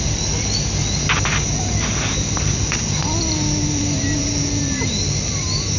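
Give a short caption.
Night chorus of crickets and other insects.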